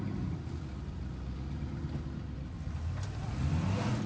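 Off-road buggy's engine idling low, then revving up briefly near the end with a rush of noise.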